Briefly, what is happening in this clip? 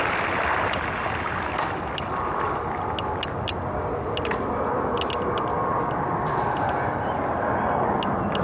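Continuous swishing and gurgling of floodwater as something moves through it.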